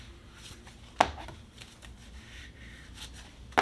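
Two cards laid down one at a time on a wooden tabletop: two sharp taps about two and a half seconds apart, with soft card rustling between them.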